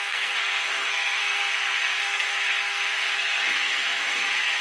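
Steady in-flight cockpit noise of a Cessna Citation Encore C560: an even rush of airflow and its turbofan engines, with a faint steady hum and a higher whine held at one pitch.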